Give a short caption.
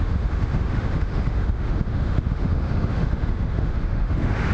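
A motorcycle riding along at road speed.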